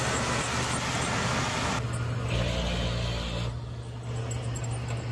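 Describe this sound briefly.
M1 Abrams tank's gas-turbine engine running as the tank drives.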